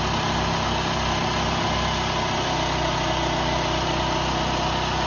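Chrysler PT Cruiser's four-cylinder engine idling steadily with new spark plugs fitted, running smoothly.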